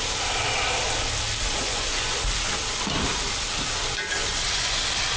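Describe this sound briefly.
Food sizzling in a frying pan, a steady hiss with a few sharp clicks of utensils, over a low steady hum.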